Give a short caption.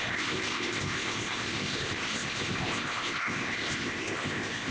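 Water poured from a jug into a pot of boiling peas.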